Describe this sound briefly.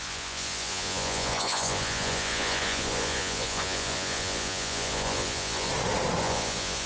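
Steady hiss with a low hum underneath.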